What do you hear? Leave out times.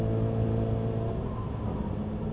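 Yamaha motorcycle engine heard from the rider's seat while riding.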